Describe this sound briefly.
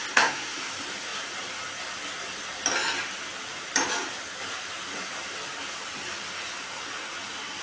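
Metal spoon stirring and scraping thick ash gourd halwa in a nonstick kadai, irregular clinks and scrapes against the pan over a steady sizzle as the sugared gourd thickens.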